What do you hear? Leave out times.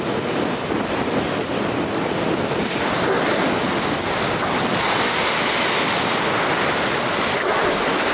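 Sea rushing and breaking along the hull of an IMOCA 60 racing yacht under sail, with wind buffeting the microphone.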